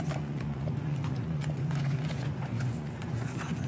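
Steady low hum of a grocery store with scattered light taps and clicks.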